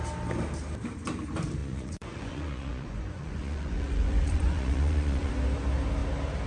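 A steady low rumble that drops out for an instant about two seconds in, then returns louder.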